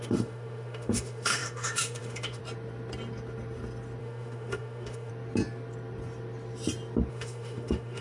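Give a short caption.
Sparse, irregular light clicks and taps of fingers and a small tool against the metal amplifier housing as old thermal pads are peeled off, over a steady low hum.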